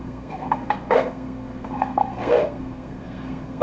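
A metal spoon scraping and clinking against the inside of a tin can as thick condensed cream of mushroom soup is dug out of it: a few short, separate scrapes.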